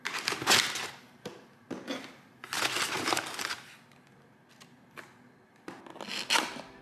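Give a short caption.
Brown kraft packing paper crinkling and rustling in irregular bursts as it is pulled aside, along with cardboard box flaps being opened and handled.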